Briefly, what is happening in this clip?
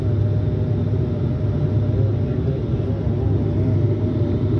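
Cabin noise inside a Bombardier Dash 8 Q400 turboprop on approach with its landing gear down: a steady low drone from its Pratt & Whitney PW150A engines and six-bladed propellers over a rush of airflow.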